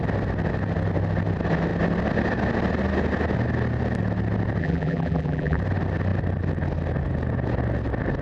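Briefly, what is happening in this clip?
Motorcycle engine running under way with wind rushing over the microphone.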